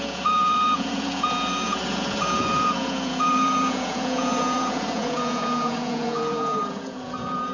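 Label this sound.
skid steer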